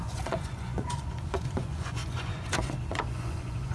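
Hand-held plastic vacuum pump being squeezed on the hose of an EVAP purge valve, giving a few faint irregular clicks as its trigger is worked, over a low steady rumble.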